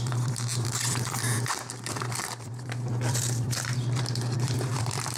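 Shiny foil wrapper of a Magic: The Gathering booster pack crinkling as it is handled, then torn open near the end, with a sharp crackle about one and a half seconds in. A steady low hum runs underneath.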